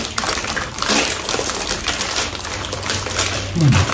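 Plastic wrapper crinkling as a packaged blueberry muffin is unwrapped, in irregular crackles with a louder crinkle about a second in. Near the end comes a short, low vocal "mm" that falls in pitch.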